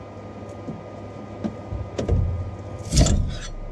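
Metal spatula scraping and prying a freshly printed ABS part off a 3D printer's build plate: scattered small clicks and scrapes, with a louder scrape about three seconds in, over a steady low hum.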